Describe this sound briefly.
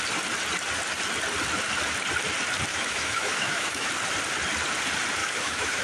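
Small mountain creek tumbling over rocks and little waterfalls: a steady rush and splash of water.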